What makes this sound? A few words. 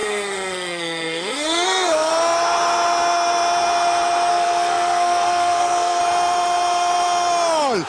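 commentator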